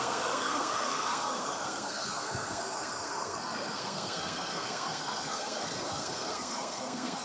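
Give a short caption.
Small waterfall splashing onto rocks and a shallow stream rushing over stones: a steady rush of falling and flowing water.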